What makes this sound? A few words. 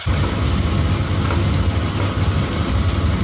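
frying onions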